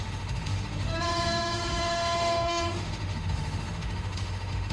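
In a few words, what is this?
train horn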